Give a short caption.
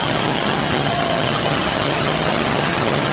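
Heavy rain pouring down while a JR West electric commuter train (223 or 225 series) runs in along the platform. Its motor whine falls in pitch as it slows and brakes.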